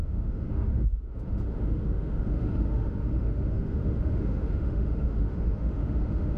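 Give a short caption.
Airbus A220-100's Pratt & Whitney PW1500G geared turbofans at takeoff power, heard from inside the cabin.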